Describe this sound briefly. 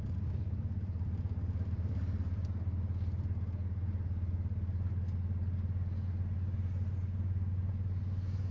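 Tuk-tuk's small engine running steadily as a low drone while under way, with road and wind noise in the open cab.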